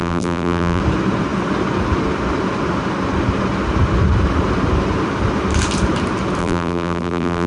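Chewing a mouthful of luchi, then fingers tearing a luchi on a plate with a brief crackle about six seconds in, over a steady background hum.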